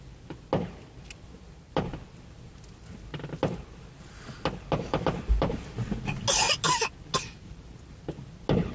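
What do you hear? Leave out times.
Fireworks going off at a distance.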